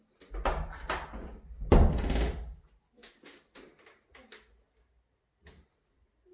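Wooden built-in cupboard door knocking and thudding shut in a small room: two loud clusters of bumps about a second apart, then only faint scattered taps.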